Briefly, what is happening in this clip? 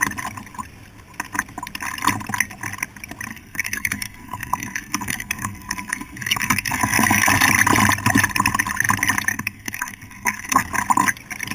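Fast river current rushing and splashing around a kayak, with paddle splashes in the water.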